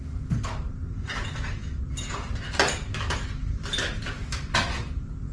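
A drill bit and small metal tool parts being handled: a string of a dozen or so short clicks and scrapes between about a half and four and a half seconds in, over a steady low hum.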